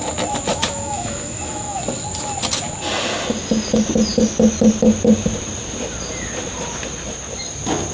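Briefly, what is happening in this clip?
Outdoor ambience.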